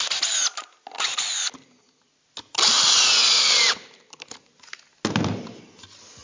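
Cordless drill-driver driving screws into a wooden sled in three short runs, the last and longest dropping in pitch as the screw pulls tight. A thump follows near the end.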